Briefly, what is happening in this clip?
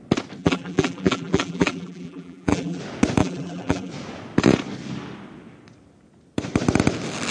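Nico 'Out of Limits' 36-shot 35 mm fireworks cake firing its shots in quick succession: clusters of sharp bursting reports separated by short lulls.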